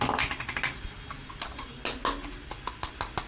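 A plastic Play-Doh tub being pried open by hand: a run of light, irregular plastic clicks and snaps from the lid and tub, thickest about half a second to half a second in.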